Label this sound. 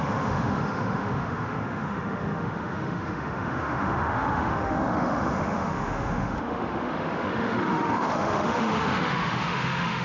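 road traffic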